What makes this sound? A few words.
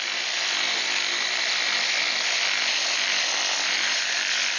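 orbital sander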